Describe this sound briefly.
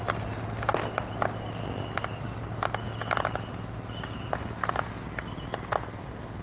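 Crickets chirping steadily in a high, evenly pulsed trill, with scattered sharp clicks and pops throughout.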